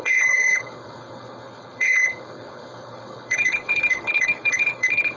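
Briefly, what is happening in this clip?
Arduino blue box playing back a stored CCITT No. 4 (SS4) signalling sequence through a Western Electric 500 telephone earpiece.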